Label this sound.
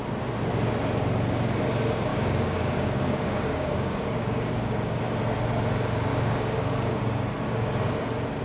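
traffic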